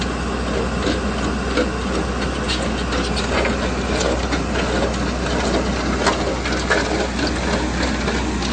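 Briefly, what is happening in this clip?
Backhoe loader's diesel engine running with a steady low hum while its hydraulic auger is lifted out of a post hole, with irregular light ticks and clicks over it.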